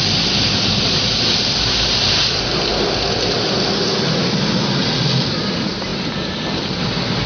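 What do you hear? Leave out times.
Automatic car wash heard from inside the car's cabin: rotating brushes scrubbing and water spraying against the windscreen and body make a loud, steady rushing noise.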